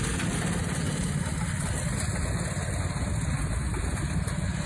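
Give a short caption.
Riding lawn tractor's engine running steadily while it tows a leaf sweeper.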